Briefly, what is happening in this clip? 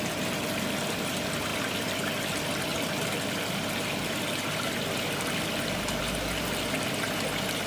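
Steady running water in a koi pond, pouring and trickling without a break, with a faint steady hum underneath.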